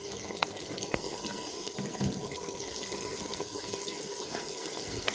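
Thick black-eyed pea daal simmering in a metal pot with oil on top: faint, steady bubbling with scattered small pops.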